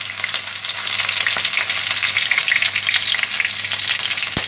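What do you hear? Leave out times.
Chopped green chillies sizzling and crackling in hot oil with cumin seeds and bay leaves, a tadka tempering in an iron kadai.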